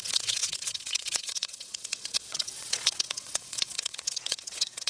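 Fennel and cumin seeds sizzling in hot oil in a clay pot: a fast, dense run of small crackles and pops over a steady hiss.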